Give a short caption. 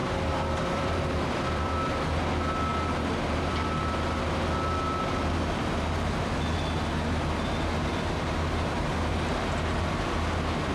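City street traffic running steadily.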